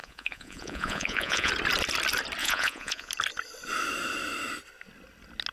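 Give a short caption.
Scuba diver breathing through a regulator underwater.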